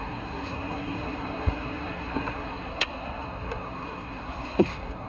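A person clambering into the back of a car with its rear seats folded down: rustling and shuffling, with a few short knocks and clicks, the sharpest about three seconds in, over a steady background noise.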